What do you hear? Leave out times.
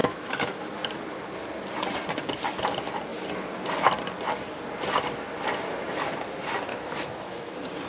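Hard plastic clicking and rattling as a garden pressure sprayer's pump head is fitted into its bottle and its cap screwed down by hand.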